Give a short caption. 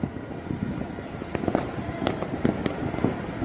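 Fireworks and firecrackers going off all over a city at once: a dense, unbroken crackle and popping with frequent sharper bangs.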